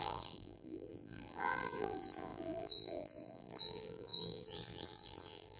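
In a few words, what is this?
finch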